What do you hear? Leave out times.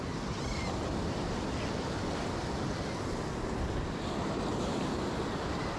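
Surf breaking and washing over a rocky shore, with wind buffeting the microphone.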